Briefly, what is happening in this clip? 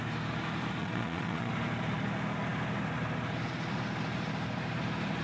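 Sonalika tractor's diesel engine running steadily under load while driving through a flooded, muddy paddy field, heard close up from the driver's seat.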